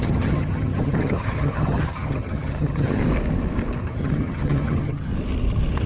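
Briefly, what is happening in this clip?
Wind buffeting the action camera's microphone over the rumble of mountain bike tyres rolling down a rocky gravel trail, with scattered knocks and rattles from the bike over the bumps.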